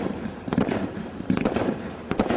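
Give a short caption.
Category 3 combination Roman candle firing.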